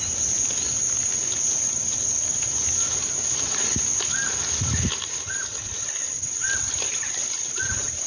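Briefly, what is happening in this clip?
Steady high-pitched insect drone.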